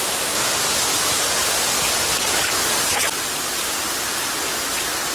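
Steady, even outdoor rushing noise, with a faint knock about two seconds in and a sharper, louder knock about a second later.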